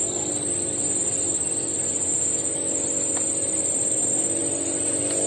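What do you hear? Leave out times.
A steady, high-pitched insect drone from the riverside vegetation, holding one unbroken tone, with a faint low hum underneath.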